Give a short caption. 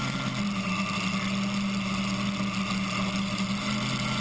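Supercharged pulling-tractor engine with open exhaust stacks idling steadily at close range.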